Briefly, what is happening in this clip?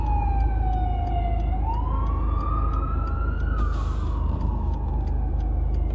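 Freight train tank cars rolling across a level crossing with a low steady rumble.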